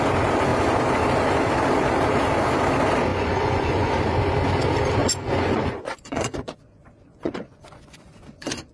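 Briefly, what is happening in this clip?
Metal lathe spinning a motorcycle cylinder block against a honing tool in its bore.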